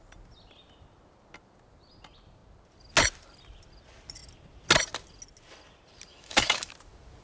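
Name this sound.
hammering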